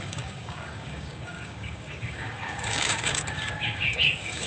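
Dry leaves, twigs and stems rustling as someone pushes through undergrowth, with a sharp crack about two and a half seconds in.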